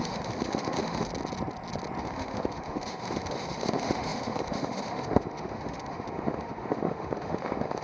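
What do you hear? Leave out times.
Wind and road noise on a bicycle-mounted camera while riding, with frequent small knocks and rattles.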